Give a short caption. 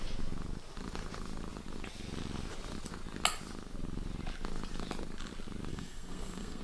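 Domestic cat purring steadily, close to the microphone.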